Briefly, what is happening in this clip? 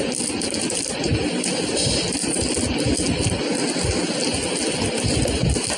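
Plastic shrink-wrap on a cup-noodle cup crinkling and crackling as fingers pick and scratch at it to find where it opens, with many irregular small clicks.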